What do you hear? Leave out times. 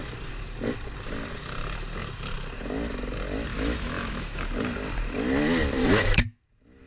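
Dirt bike engines revving up and down as the bikes are ridden along a rough wooded trail, broken by several sharp knocks.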